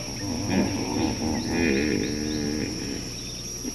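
Dromedary camels calling in low, wavering moans: one about half a second in and a longer one from about one and a half to two and a half seconds in. A faint steady high-pitched whine runs behind them.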